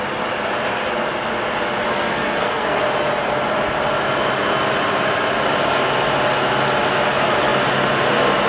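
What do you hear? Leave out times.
A motor vehicle's engine running steadily.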